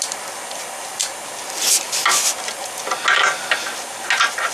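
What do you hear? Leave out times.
Scattered light metallic clicks and clinks of a screw and Allen wrench against the DeWalt DW788 scroll saw's cast iron table and base while a mounting screw is being lined up with its thread.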